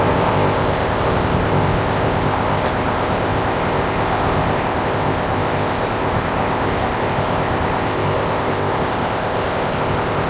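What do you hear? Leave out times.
Steady city traffic noise, with a few faint thumps.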